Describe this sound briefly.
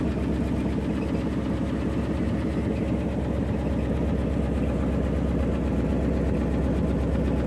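1972 Ford F-350 wrecker's engine idling steadily.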